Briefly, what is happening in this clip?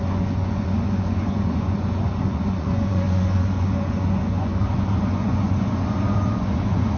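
Komatsu hydraulic excavator's diesel engine running steadily, with a steady whine over the low hum.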